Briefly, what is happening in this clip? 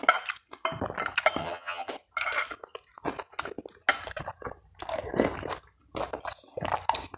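Close-miked eating of mie ayam chicken noodles: chewing and slurping of noodles in many short, irregular bursts, with a spoon and fork clinking against a glass bowl now and then.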